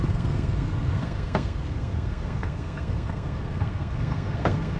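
Steady low rumble of passing street traffic, with a few sharp knocks, one about one and a half seconds in and another near the end.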